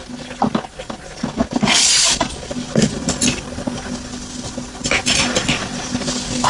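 Metal spatula sliding under crisp sagu keju cookies on a paper-towel-lined tray. There is a short scraping rustle about two seconds in, then several light clicks and taps.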